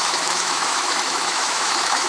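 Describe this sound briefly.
Shallow rocky creek running steadily, a continuous trickle of water over rocks.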